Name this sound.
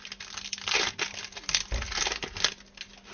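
card wrapper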